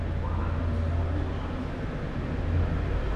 under Jannowitzbrücke, Berlin - standing still
Sonopoetic paths Berlin
Berlin, Germany, 3 September